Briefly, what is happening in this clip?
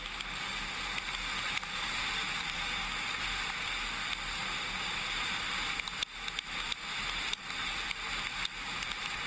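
Sea-Doo RXT-X 260 RS personal watercraft running at speed over choppy water, its engine noise mixed with a loud steady rush of wind and spray.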